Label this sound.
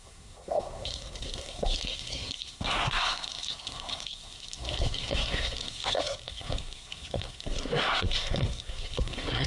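water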